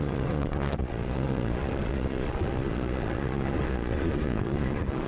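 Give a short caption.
Off-road 4x4 rally vehicle driven hard over a rough dirt track: the engine runs under load, its pitch rising and falling as the driver accelerates and eases off, over steady road and wind noise.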